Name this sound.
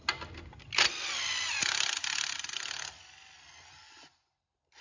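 drill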